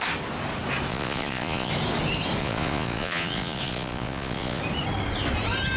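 A thrown steel batarang strikes a wooden tree trunk twice, about three seconds apart, with a couple of fainter knocks; birds chirp in the background.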